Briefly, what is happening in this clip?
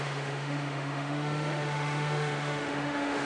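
Small four-wheel-drive's engine held at high revs, tyres spinning in mud as it turns tight donuts.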